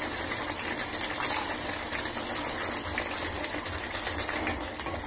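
Thick spinach gravy simmering in a pot on a gas stove, a steady bubbling with fine crackles.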